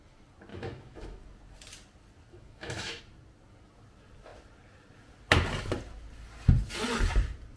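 Handling noises: faint scrapes about a half and two and a half seconds in, then a sharp knock, a heavy thump and a short rustle close together in the last three seconds, the loudest part.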